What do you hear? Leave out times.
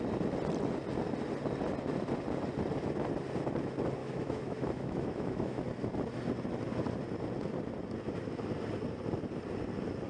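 A motorcycle cruising, recorded from on board.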